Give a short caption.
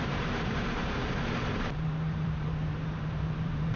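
Radiator fans of 360 mm AIO liquid coolers (NZXT Kraken Z73 and EVGA CLC360) running at 100%, over 2000 rpm: a loud, steady whoosh of air.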